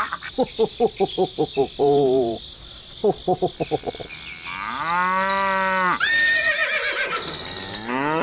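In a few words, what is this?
animal calls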